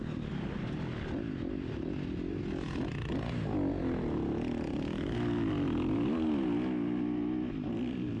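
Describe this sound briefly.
Dirt bike engine revving up and down again and again through the gears as it is ridden round a track, heard from on the bike.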